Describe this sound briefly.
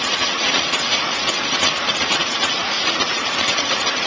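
Mobile crane's engine running steadily.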